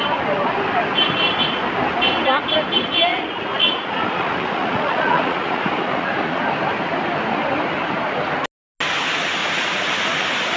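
Floodwater rushing down a street in a steady, loud rush, with people's voices over it in the first half. The sound cuts out briefly about eight and a half seconds in, then the rush of water comes back closer and fuller.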